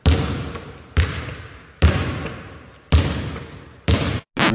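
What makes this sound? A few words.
basketball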